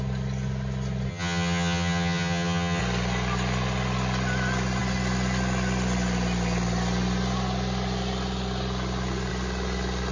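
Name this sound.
tractor engine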